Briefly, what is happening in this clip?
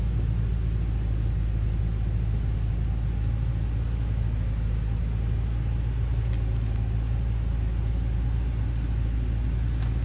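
A vehicle engine running steadily at low, even revs, with a deep continuous hum and a few faint ticks.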